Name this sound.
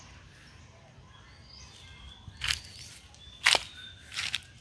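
footsteps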